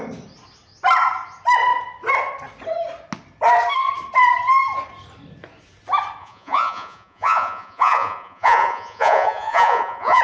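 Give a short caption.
German Shepherd dogs barking: many sharp barks in quick succession.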